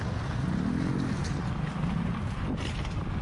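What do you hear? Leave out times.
Wind buffeting the microphone of a moving handheld camera: a heavy, steady low rumble.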